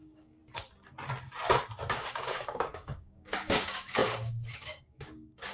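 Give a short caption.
A cardboard trading-card box being opened and its wrapped card packs handled: a run of short rustles, scrapes and crinkles of cardboard and pack wrappers.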